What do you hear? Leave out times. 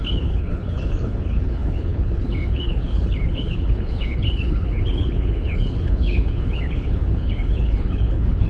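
Songbirds chirping in quick, rapid runs over a steady low outdoor rumble.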